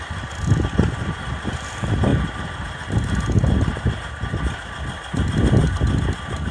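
Narrow-gauge steam locomotive moving off slowly, its exhaust giving slow, uneven chuffs about once a second.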